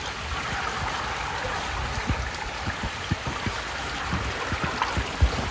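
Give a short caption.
Creek water flowing and trickling steadily at a beaver dam, with a few soft knocks scattered through.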